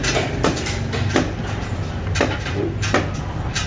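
Sharp clacks of xiangqi pieces being set down on a wooden board and of a chess clock being pressed, about five in all, roughly a second apart, in fast blitz play.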